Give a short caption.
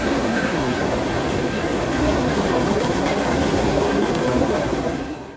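Freight train's locomotive horn sounding for the grade crossing: a long blast, a short one and another long one, over the steady ringing of the crossing bell.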